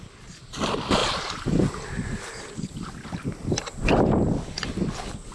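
Wind buffeting the microphone in uneven gusts, with scattered rustling and a few light knocks of handling noise.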